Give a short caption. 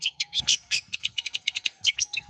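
Long-tailed shrike singing: a fast, rambling run of high, scratchy chattering notes.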